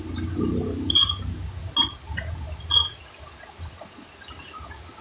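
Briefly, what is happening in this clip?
Close eating sounds.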